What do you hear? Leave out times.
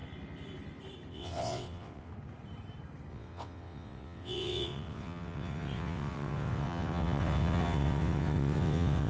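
Street traffic.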